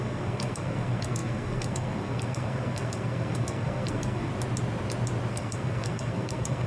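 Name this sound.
ticking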